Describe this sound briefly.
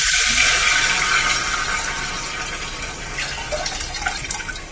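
Mutton stock poured from a bowl into a steel pot of hot oil and fried spices, splashing and sizzling.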